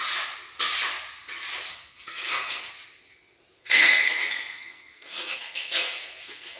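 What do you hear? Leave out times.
Irregular knocks, scrapes and clatter of tools and tile materials being handled.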